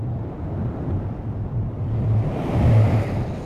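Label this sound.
tractor engine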